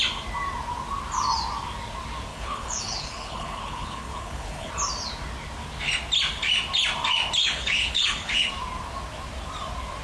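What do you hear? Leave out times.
Birds chirping.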